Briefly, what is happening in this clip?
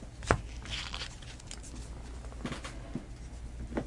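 Football trading cards handled by hand: soft sliding and light taps of card stock as a stack is flipped through.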